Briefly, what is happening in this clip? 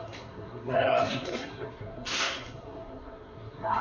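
Banana-leaf-wrapped sticky-rice parcels dropped into a pot of boiling water.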